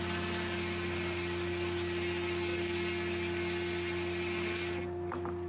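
Corley circle sawmill blade cutting eastern red cedar: a steady rushing cut over the mill's constant hum. About four and a half seconds in, the blade leaves the wood and the cutting noise drops away to the blade spinning free, followed by a brief knock.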